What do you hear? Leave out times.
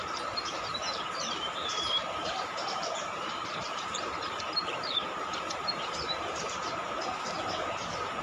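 Golden-bellied gerygone (rametuk laut) singing: a run of high, thin, shrill chirps and short falling whistles, over a steady high hum.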